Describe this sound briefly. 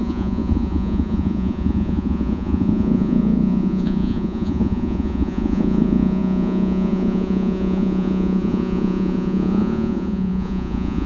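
ATV's 1000 cc V-twin engine running as it is ridden over rough ground.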